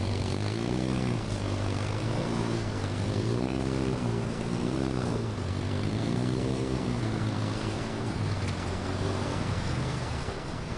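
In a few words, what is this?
vehicle engine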